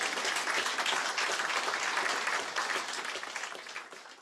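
Audience applauding after a spoken-word poetry reading, the clapping dying away near the end.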